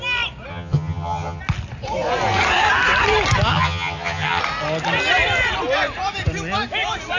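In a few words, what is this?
football kick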